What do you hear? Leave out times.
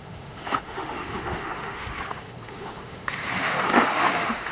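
Rural outdoor ambience.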